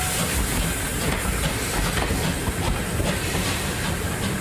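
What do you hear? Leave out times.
Steam-hauled passenger coaches rolling past close by.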